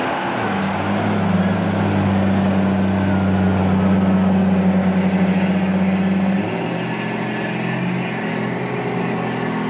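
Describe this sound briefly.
Lifted diesel mega trucks' engines held at high revs while plowing through a deep mud hole: a steady drone that shifts pitch several times.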